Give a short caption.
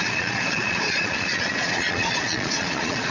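A 4-bolt mustard oil expeller (screw press) running steadily while it presses mustard seed. It gives a constant mechanical noise with a steady high whine and scattered light clicks and ticks.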